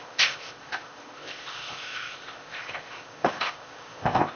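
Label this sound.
knocks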